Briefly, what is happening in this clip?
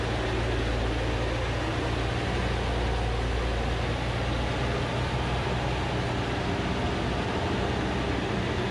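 Engine of a small truck loaded with acacia logs, running steadily under load as it climbs a steep dirt track, with a deep, even hum.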